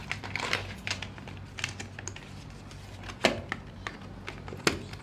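Small plastic accessory parts of a wireless microphone and GoPro mount being handled and fitted together: a quick run of sharp clicks and taps at the start, then a few single clicks spaced out.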